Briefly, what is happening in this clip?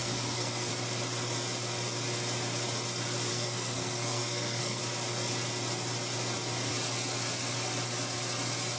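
Forge fire and its air blower running steadily: a constant rushing noise over a low hum, with steel held in the fire.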